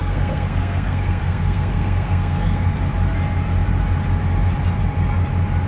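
Steady low rumble of a ferry's engines running, heard from the open deck, with wind buffeting the microphone and a faint steady whine over it.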